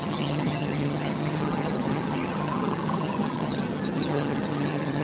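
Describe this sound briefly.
Outdoor ambience.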